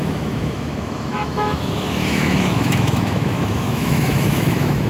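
Road traffic running steadily, with a vehicle horn tooting twice, briefly, about one and a half seconds in.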